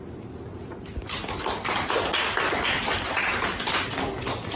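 A small group of people clapping, starting about a second in, loudest in the middle and thinning out toward the end.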